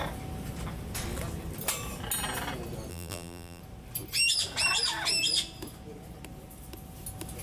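A parrot gives three loud calls in quick succession about half a second apart, each rising then falling in pitch.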